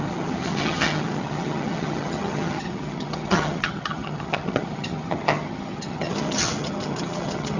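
Kitchen room sound: a steady mechanical hum, with scattered sharp clicks and knocks from about three to seven seconds in.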